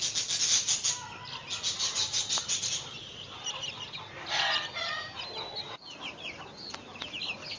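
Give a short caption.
Chicks peeping over and over while a hen clucks as they dust-bathe in loose sand.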